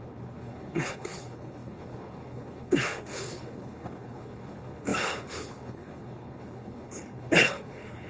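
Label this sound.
breathing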